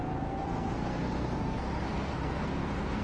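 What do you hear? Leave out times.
A go-kart's motor driving laps.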